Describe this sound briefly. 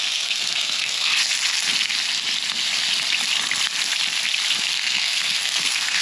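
Meat sizzling as it cooks over a fire, a steady dense hiss.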